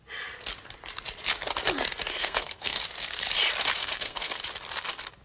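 Paper crackling and tearing: an envelope being torn open and a letter unfolded. The rustling comes in irregular bursts for about five seconds and stops, followed by one small tick.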